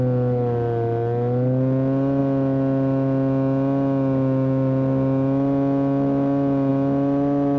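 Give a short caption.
Electric motor and propeller of a fixed-wing RC glider drone, heard from the aircraft's onboard camera as a loud, steady whine.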